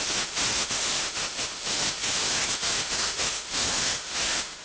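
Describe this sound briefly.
Small carving chainsaw revved in short, irregular bursts as it cuts into the fresh pine at the base of the carving, heard mostly as harsh hissing noise.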